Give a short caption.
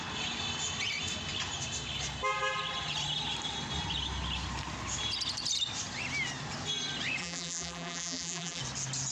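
Busy street ambience: traffic rumbling.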